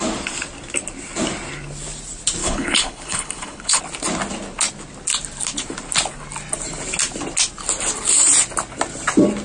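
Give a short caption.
Close-up eating sounds of fresh mulberries: wet chewing, lip smacks and sharp mouth clicks, scattered irregularly.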